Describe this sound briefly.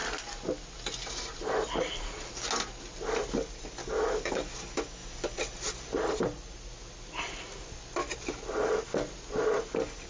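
Dry timothy hay rustling and scraping as it is crammed by hand into a bee smoker's metal fire chamber, in short irregular bursts of handling noise.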